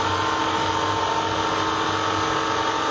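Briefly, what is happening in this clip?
CNC router spindle with an end mill cutting a wooden workpiece turning in a small Sherline lathe: a steady, loud machine whine with several held tones over the noise of the cut and a pulsing low hum.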